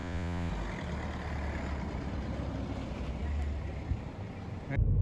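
A Hyundai Verna sedan's engine runs with a low rumble as the car creeps slowly forward. Near the end the sound cuts suddenly to the louder, deeper drone of engine and road noise inside the moving car's cabin.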